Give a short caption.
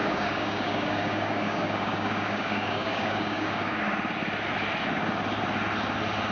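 Swiss Air Force AS532 Cougar helicopter taxiing with its twin turboshaft engines and rotors running. The sound is steady, with a low hum and a thin high whine over it.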